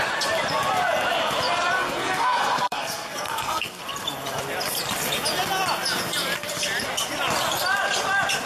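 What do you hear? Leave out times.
Football players shouting and calling to each other during play, with the ball being kicked and bouncing on the pitch from time to time.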